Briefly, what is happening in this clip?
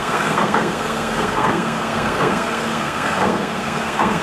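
Diesel machinery of a railroad tie work train running steadily, with a constant high whine.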